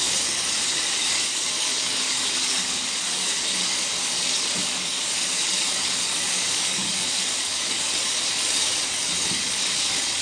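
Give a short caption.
Automatic piston oil-filling machine running with a steady hiss.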